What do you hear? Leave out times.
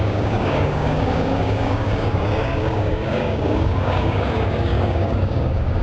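Several dirt-track modified race cars' V8 engines running on the oval, a loud steady drone of overlapping engine notes that shift as the cars go around.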